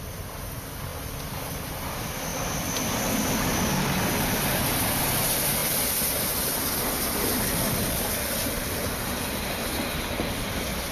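HSB 99 7232, a metre-gauge 2-10-2 tank steam locomotive, pulling away with a passenger train and passing close. Its exhaust grows loud about two and a half to three and a half seconds in, joined by a loud hiss of steam from the cylinders. Near the end the coaches' wheels roll past.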